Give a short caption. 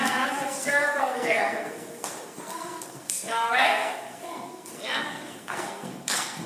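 Hoofbeats of a horse cantering on soft arena footing, under a person's voice calling out in several stretches, which is the loudest sound.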